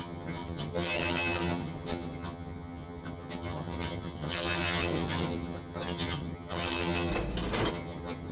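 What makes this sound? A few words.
hydraulic breaker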